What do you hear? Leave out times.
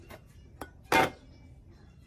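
A hand scraper's blade scraping old paint and rust off sheet-steel pump parts in rasping strokes.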